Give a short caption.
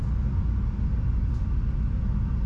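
CTA Yellow Line rapid-transit train running at speed between stations: a steady low rumble of wheels and traction motors.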